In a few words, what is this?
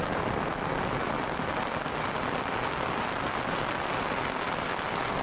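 rain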